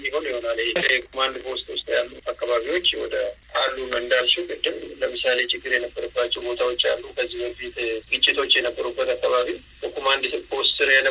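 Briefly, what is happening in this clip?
Speech only: one voice narrating without a break.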